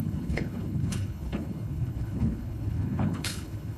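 A handful of light, irregular clicks and knocks of handling noise as a performer settles onto a wooden stool with an oud and positions the microphone stand.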